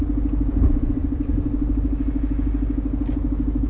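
Lorry's diesel engine running on the move, heard from inside the cab: a steady drone over a low rumble.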